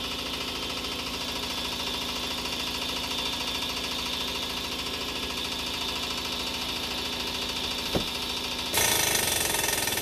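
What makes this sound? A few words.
impact wrench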